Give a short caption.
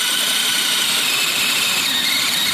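HPI Crawler King RC crawler's electric motor and gearbox whining under throttle. The high-pitched whine rises and falls in pitch and cuts out several times when the throttle is let off.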